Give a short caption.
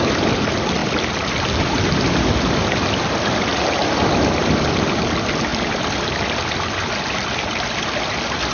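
Small lake waves washing in over a cobble beach and streaming back between the stones.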